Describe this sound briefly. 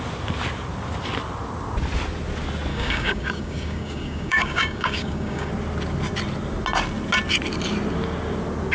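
A wooden spoon knocking mushrooms out of a small cast iron skillet onto a wooden plate.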